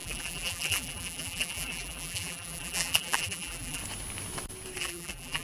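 Green mustard (sawi) being picked by hand: leaves rustling and crisp stalks crackling and snapping, with one sharp snap about three seconds in.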